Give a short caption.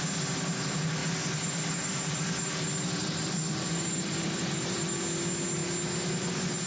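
Sikorsky VH-3D Sea King helicopter (Marine One) running on the ground, its twin turboshaft engines and turning rotor making a loud, steady whine and drone.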